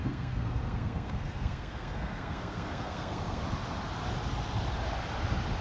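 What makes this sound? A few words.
wind noise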